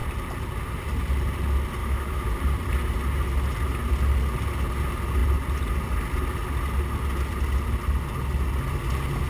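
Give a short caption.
Racing motorcycle engines running and revving.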